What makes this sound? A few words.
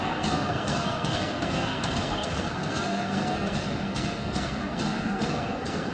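horse hooves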